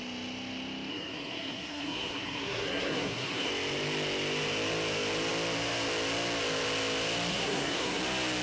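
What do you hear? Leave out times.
Supercharged engine of a two-wheel-drive pulling truck at full throttle under load as it drags the sled.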